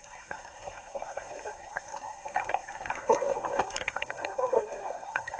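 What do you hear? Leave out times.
River water gurgling and bubbling past a camera held underwater, heard muffled through its housing, with scattered sharp clicks.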